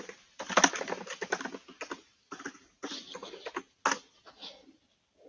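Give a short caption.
Typing on a computer keyboard: irregular runs of key clicks with brief gaps between them.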